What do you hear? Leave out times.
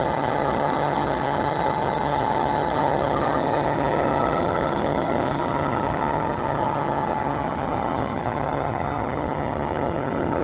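A train running on the rails, with several high whining tones that drift slowly up and down in pitch over the rolling noise.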